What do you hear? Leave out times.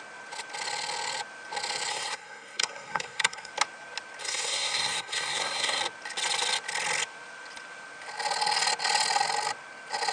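Clicks and knocks of corner clamps and wooden boards being handled.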